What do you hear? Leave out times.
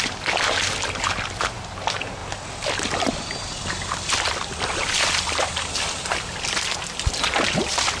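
Irregular footsteps over rocky, root-strewn creek bank, mixed with water sloshing in a shallow creek.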